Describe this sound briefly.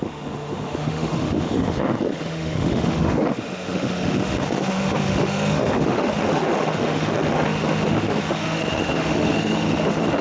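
Stock Jeep Cherokee XJ's engine running under load as it climbs a rock slab.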